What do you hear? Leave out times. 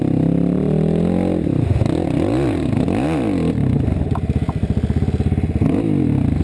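Dirt bike engine, heard close up from the rider, revving up and down repeatedly as the throttle is worked through mud and water.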